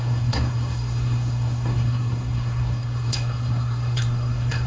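Spring rolls deep-frying in hot oil with a faint steady sizzle, over a steady low hum. A few light clicks as the utensil that turns them taps the pot, the loudest a little after the middle.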